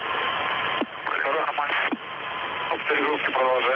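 Soyuz air-to-ground radio link: a steady hiss with short stretches of speech, about a second in and again near the end.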